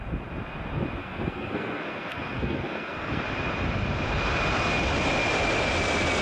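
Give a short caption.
Airliner's engines growing louder as it passes close.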